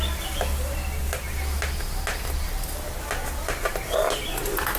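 A kitchen knife cutting through soft steamed dhokla in a metal plate, making faint, irregular clicks and taps over a low steady hum.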